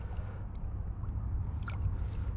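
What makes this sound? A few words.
water splashing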